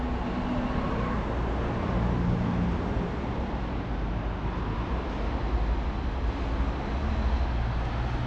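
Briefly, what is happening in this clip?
City street traffic.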